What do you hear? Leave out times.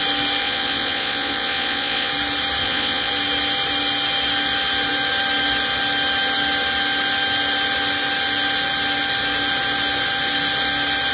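Cordless drill running steadily with a diamond-tip bit grinding through a bone china teacup under steady pressure. A continuous, even whine that does not change in pitch.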